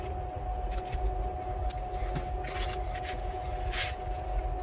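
Steady hum with a low background rumble, and a few faint scrapes and taps as glue is squeezed from a tube onto a paper plate and stirred with a toothpick.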